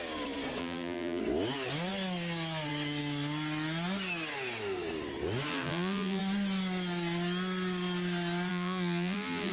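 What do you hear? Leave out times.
Two-stroke chainsaw cutting through a felled tree trunk.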